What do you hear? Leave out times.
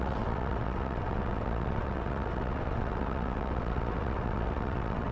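Hino Poncho small diesel bus running, heard from inside the passenger cabin: a steady drone of engine and road noise with a thin, steady high whine.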